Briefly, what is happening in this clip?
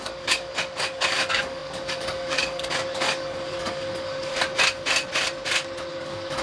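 Pneumatic pop-rivet gun setting aluminium rivets into a ladder's rails and rungs: a run of sharp metallic snaps and clicks.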